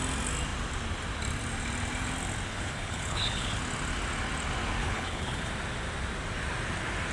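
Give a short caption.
Busy road traffic: a steady rumble of cars, with short horn toots now and then.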